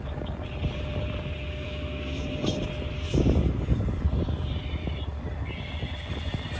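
Ram dually pickup's engine idling with a steady low hum. A thin steady whine stops about three seconds in, and a louder rough rumble with knocks follows for about a second.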